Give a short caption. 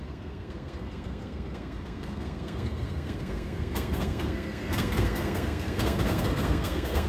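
A New York City Subway R142-family train approaching and pulling into an elevated station.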